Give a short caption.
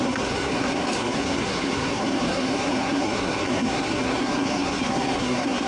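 Steady cockpit noise of a Boeing 737 taxiing on the ground, with its engines at idle and the air conditioning running, under a constant low hum.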